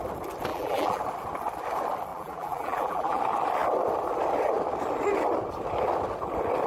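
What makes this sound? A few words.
wheels rolling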